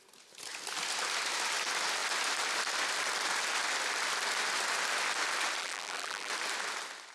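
A large audience applauding, building up about half a second in, holding steady, then fading out near the end.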